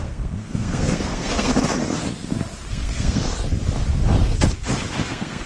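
Wind buffeting an action camera's microphone at riding speed, mixed with the hiss of snowboards sliding and carving through powder snow, swelling and easing as the riders turn.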